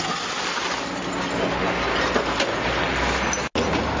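Masses of glass beer bottles and broken glass clinking and scraping over the pavement as a wheel loader's bucket and workers' shovels and brooms clear them, over the steady hum of the loader's diesel engine. The sound breaks off for an instant near the end at a cut.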